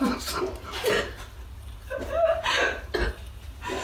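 Stifled laughter: short breathy giggles and gasps with no clear words.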